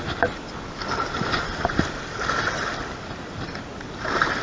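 Sharp knocks against a jon boat as a hooked bowfin is landed over the side: two loud ones about half a second apart, a lighter one about two seconds in, and faint splashing and rustling between them.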